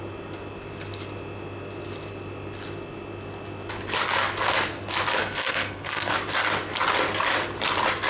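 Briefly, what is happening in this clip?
A wooden spoon stirring a butter and hot-sauce mixture in a small frying pan.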